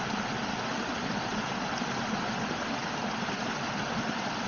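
A small stream of rainwater runoff pouring over stones, giving a steady, even rush of water that neither rises nor falls.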